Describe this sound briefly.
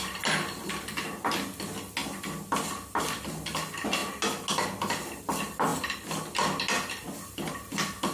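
Wooden spatula stirring almonds and cashews roasting in a little ghee in a non-stick kadhai.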